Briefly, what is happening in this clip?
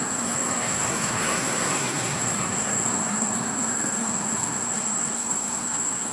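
Steady outdoor insect drone: a constant high, thin note from crickets over an even background hiss, unchanging throughout.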